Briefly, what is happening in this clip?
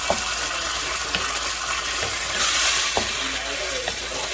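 Canned diced tomatoes sizzling in a hot nonstick skillet of browned meat, green onions and peppers while a spatula stirs and scrapes through them.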